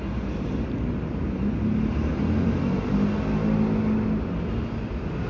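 Electric subway train running on a nearby track out of view: a steady rumble with a low humming motor tone that swells to its loudest about two and a half to three and a half seconds in, then eases off.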